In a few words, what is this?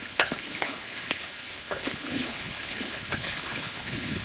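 frying meat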